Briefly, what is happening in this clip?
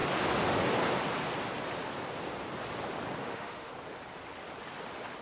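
Small sea waves lapping and washing in at the shore in slow swells that rise and fade.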